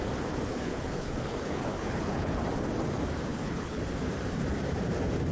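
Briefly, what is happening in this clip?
Thunderstorm ambience.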